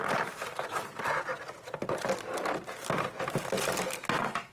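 Clear plastic blister packaging being pried apart and handled, crinkling irregularly with a few sharp plastic snaps, the loudest about three and four seconds in.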